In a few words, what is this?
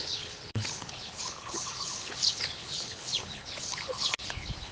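bird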